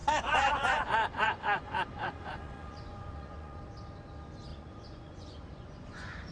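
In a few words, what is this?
laughing group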